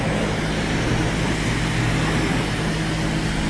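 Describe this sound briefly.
High-pressure car wash wand spraying water onto a 50cc scooter: a continuous hiss of spray with a steady machine hum underneath, swelling briefly as the jet moves over different parts of the scooter.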